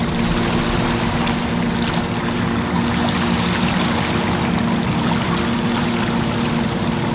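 Small boat's outboard motor running steadily, a low even drone over a background hiss.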